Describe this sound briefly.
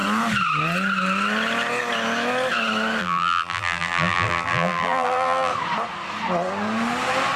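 Drift car engines revving hard, their pitch swinging up and down again and again as the throttle is worked through the bends, with tyres skidding.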